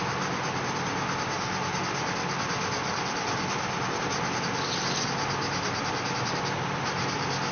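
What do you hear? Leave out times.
Coloured pencil scratching on paper in rapid, short back-and-forth shading strokes. The sound is soft and steady, with a few brief pauses as the pencil lifts.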